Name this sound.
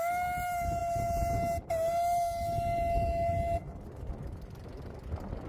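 steam whistle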